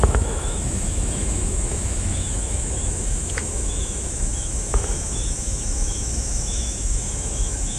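Insects trilling in a steady high-pitched chorus, with short chirps repeating every half second or so over it and three faint clicks.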